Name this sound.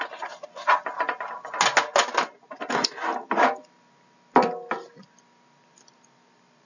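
card box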